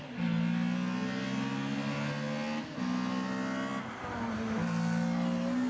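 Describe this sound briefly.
Race car engine at full throttle, its note climbing in pitch and dropping briefly several times as it changes gear.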